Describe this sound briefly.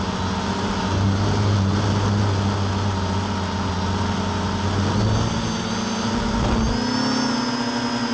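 A DJI F450-clone quadcopter's four 1100 kV brushless motors and 9x5 carbon propellers run with a steady pitched hum.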